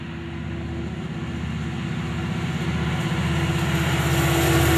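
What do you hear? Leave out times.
Amtrak Pacific Surfliner passenger train led by an F59PHI diesel locomotive approaching, its engine drone growing steadily louder.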